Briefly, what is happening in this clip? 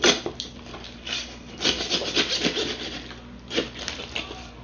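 Knife and cleaver cutting through a whole roast pig: repeated sharp knocks of the blade, some in quick runs, with crunching of the crisp roasted skin.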